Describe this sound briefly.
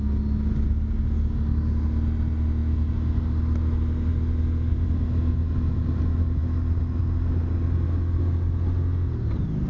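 Honda CTX1300's V4 engine running on the highway, with steady road and wind rumble.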